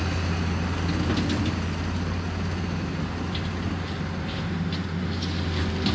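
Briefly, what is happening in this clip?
Takeuchi compact track loader's diesel engine running steadily at working throttle while it grades dirt with its bucket.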